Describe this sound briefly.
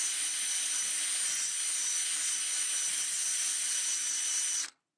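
Power drill with a masonry bit drilling into stone to widen a mounting hole: a steady motor whine over grinding.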